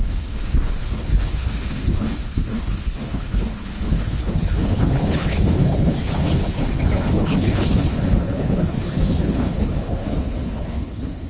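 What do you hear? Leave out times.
Heritage-railway steam train running: heavy low rumble of wheels on the track.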